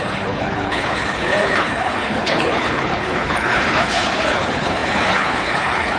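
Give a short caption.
Motor-driven wooden oil press (chekku) running steadily: the wooden pestle grinding as it turns in the stone mortar.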